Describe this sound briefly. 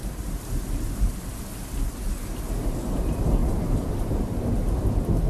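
Thunderstorm.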